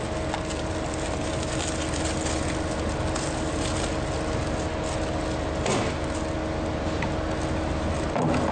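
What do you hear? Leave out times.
Clear plastic wrap crinkling and cardboard packaging rustling as a new headlight is unwrapped by hand.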